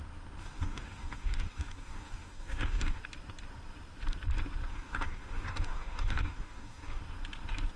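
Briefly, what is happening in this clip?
Mountain bike riding over a dirt trail, heard from a camera on the rider: steady wind buffeting and tyre rumble, with frequent rattles and clicks from the bike. Harder knocks come as it hits bumps.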